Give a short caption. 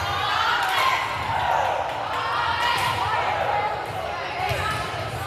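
Indoor volleyball play in a reverberant gymnasium: players and spectators calling out and cheering.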